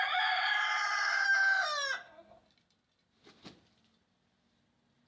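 Rooster crowing once: a single loud crow lasting about two seconds that bends down in pitch at the end. A short knock follows about three and a half seconds in.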